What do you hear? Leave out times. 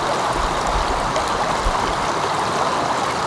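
A stream flowing steadily, with a few faint clicks and a low rumble now and then.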